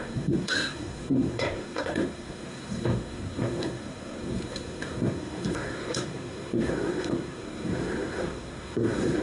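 Hand-operated canning seaming key closing a tin lid onto a glass jar. There are metal-on-glass clinks and knocks as the lid is set on and the seamer fitted, then a rasping scrape in short strokes as the seamer's roller is cranked round the lid rim.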